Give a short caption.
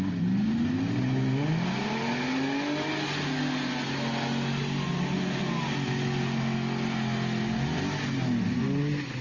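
Off-road vehicle engines revving up and down over and over.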